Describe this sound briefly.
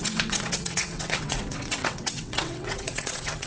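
Paper sticker wrapper being peeled and torn off a plastic Zuru 5 Surprise Mini Brands capsule ball: a rapid, irregular run of small crackles and crinkles.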